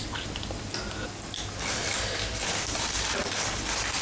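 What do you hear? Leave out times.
Fingers mixing rice with paneer curry on a plate, close-miked.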